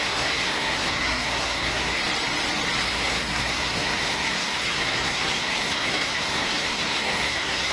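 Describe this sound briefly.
Sawmill band saw running steadily and ripping a large mahogany timber lengthwise.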